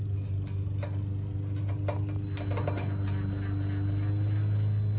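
DeWalt 20V MAX cordless drill driving screws into a metal leg base, its motor whining and rising slightly in pitch, with scattered clicks. A steady low hum lies underneath.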